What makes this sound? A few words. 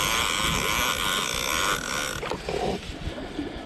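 fishing reel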